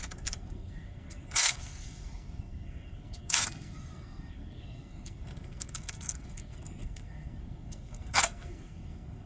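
A squad doing rifle drill in unison: sharp slaps and knocks of hands, rifles and boots, with three loud strikes about one and a half, three and a half and eight and a half seconds in and lighter ragged clicks between them.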